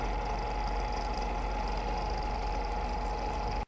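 Steady hiss and low hum with a faint constant tone, the noise of an old film soundtrack under the opening titles. It cuts off suddenly just before the end.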